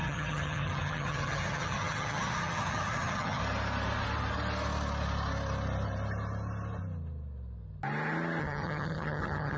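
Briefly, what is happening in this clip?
Chevrolet pickup truck doing a burnout, its engine held at high, steady revs while the rear tyre spins on asphalt.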